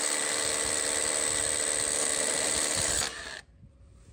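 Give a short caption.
Cordless hammer drill with a long masonry bit boring into a concrete slab, running steadily with a constant high whine.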